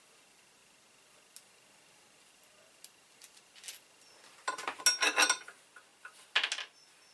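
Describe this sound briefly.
Spanners, nuts and bolts clinking and knocking as a new electric motor is bolted onto its steel mounting plate: scattered metal clicks and short bursts of clinking with quiet gaps between.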